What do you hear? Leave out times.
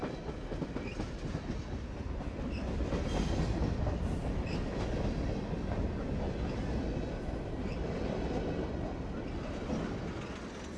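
Freight train rolling past: steel wheels running on the rail with a continuous rumble and clickety-clack over the rail joints, swelling and easing several times.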